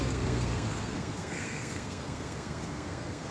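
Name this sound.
traffic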